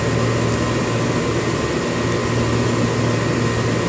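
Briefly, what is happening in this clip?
Steady machine hum with an even hiss over it, unchanging throughout.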